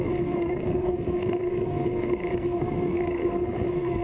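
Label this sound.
wind noise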